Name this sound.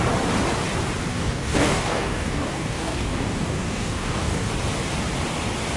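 noise ambience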